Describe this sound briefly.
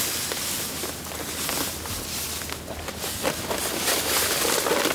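Playground sand pouring from a plastic bag onto a rifle lying on gravel, a steady hiss with the bag crinkling and rustling as it is tipped and shaken.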